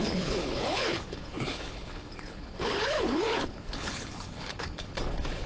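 A tent door zipper drawn open in two quick pulls, each a rasping sweep that wavers in pitch, followed by a few sharp clicks near the end.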